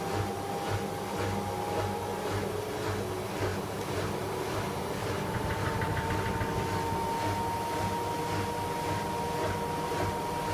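Hoover WDYN 11746 PG8 washer-dryer spinning its empty drum, driven by its inverter motor: a thin steady whine that rises slowly in pitch, over a low pulsing hum about three times a second.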